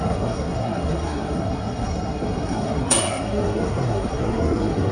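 Inside a Kawasaki C151 MRT car running between stations: a steady low rumble with a faint motor hum. A brief metallic clink sounds about three seconds in.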